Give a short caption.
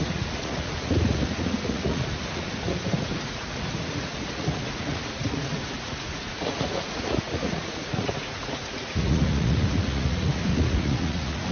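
Steady heavy rain with deep rolling thunder.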